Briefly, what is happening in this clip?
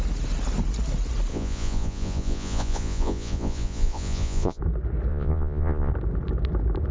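Wind buffeting the microphone of a bicycle ride through heavy rain, with a steady hiss of rain and tyre spray on the wet road.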